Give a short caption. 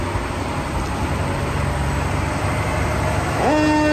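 Pierce aerial ladder fire truck approaching with a low engine rumble.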